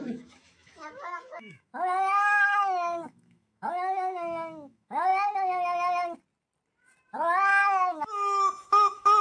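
Domestic cat giving four long, drawn-out meows, each about a second long and rising then falling in pitch. Near the end a quick run of short pitched calls follows.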